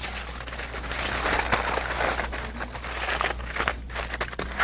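Aluminum foil crinkling and crackling in irregular bursts as a sheet is folded and crimped shut by hand into a packet.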